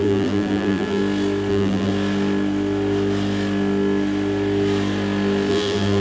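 Bench grinder running with a non-woven abrasive wheel, a steady motor hum under the hiss of a steel chuck jaw being buffed against the wheel to scrub off the dark citric-acid residue. The sound cuts off suddenly near the end.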